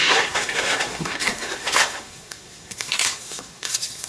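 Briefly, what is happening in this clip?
Alcohol prep pad packet being torn open and handled.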